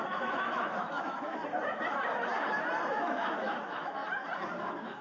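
Audience laughing together, already in full swing and slowly dying down near the end.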